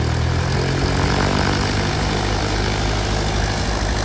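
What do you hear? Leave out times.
Cessna 172 Skyhawk propeller engines running at taxi power close by, a steady low drone.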